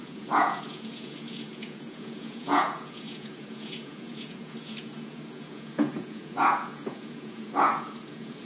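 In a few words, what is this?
dog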